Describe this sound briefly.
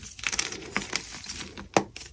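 Blocks of dyed gym chalk crushed and crumbled by hand in a pile of powder and broken chunks. A dense run of crisp crunches and crackles, with occasional louder sharp snaps as pieces break.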